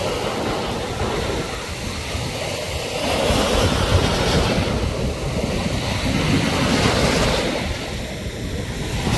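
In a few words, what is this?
waves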